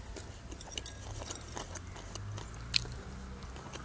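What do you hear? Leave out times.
Close-miked chewing and biting of dolma, stuffed grape-leaf rolls, with scattered small clicks.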